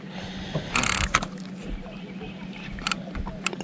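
Fishing reel cranked in short spells while a hooked fish is played on a light rod, giving faint mechanical whirring and a few small clicks over a steady low hum.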